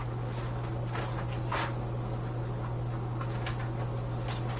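Scattered soft clicks and rustles from handling things at a table, the loudest a brief rustle a little under two seconds in, over a steady low electrical hum.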